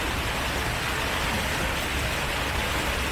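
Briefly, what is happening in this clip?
Steady hiss of splashing water, with a low rumble underneath.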